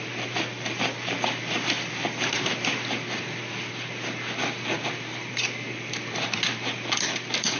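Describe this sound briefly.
A small dog pawing at the carpet and nosing under a low shelf for hidden treats.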